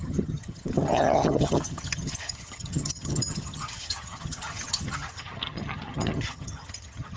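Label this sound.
dog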